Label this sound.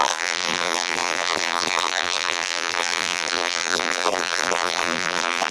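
plastic packaging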